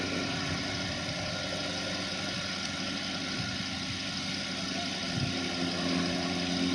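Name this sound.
engine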